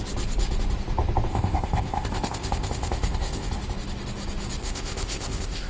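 Coloured pencil scribbling quickly back and forth on paper in faint, rapid strokes that die away about halfway through.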